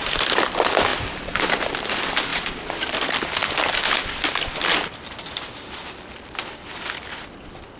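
Leaves and brush rustling and twigs crackling as people push and crouch through dense undergrowth, a rapid irregular run of crackles that dies down about four and a half seconds in.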